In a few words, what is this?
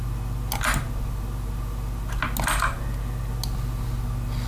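computer mouse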